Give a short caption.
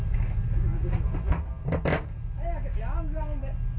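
Indistinct voices of people talking nearby over a steady low rumble.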